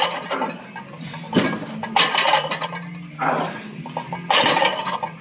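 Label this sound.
barbell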